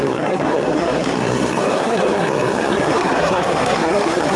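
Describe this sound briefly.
Small motorcycle being ridden along a road, its engine running under a rush of wind on the microphone.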